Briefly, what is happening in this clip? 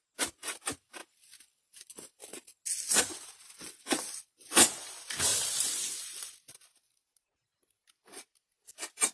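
An egrek, a long-poled harvesting sickle, pulled again and again against an oil palm's crown: irregular sharp clicks and cracks of the blade biting, with several longer rasping, tearing strokes as it saws through the fibrous stalk.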